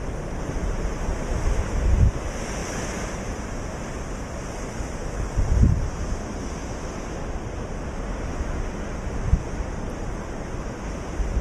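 Storm surf breaking along a seawall, a steady wash of heavy waves, with wind buffeting the microphone in three low rumbling gusts.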